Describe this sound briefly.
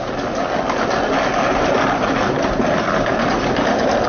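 Push-type broadcast spreader wheeled across a floor, its wheels, gearing and spinner giving a steady rattling whir full of small clicks.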